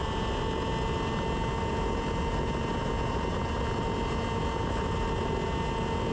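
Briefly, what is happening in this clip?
125cc two-stroke TaG kart engine at full throttle, heard from on board.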